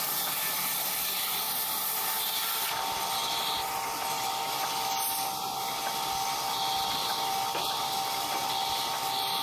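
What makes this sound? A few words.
sawmill saw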